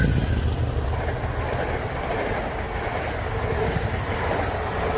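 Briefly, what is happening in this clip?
Diesel locomotive-hauled train passing close by, the engine and the coaches' wheels clattering over the rails.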